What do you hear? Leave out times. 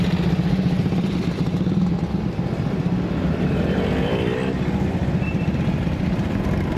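Many vintage motorcycles, two-stroke mopeds and scooters riding slowly past, their small engines running together in a steady, dense drone.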